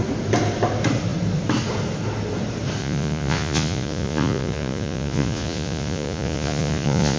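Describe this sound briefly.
Cleaver chopping a threadfin into steaks on a wooden chopping block.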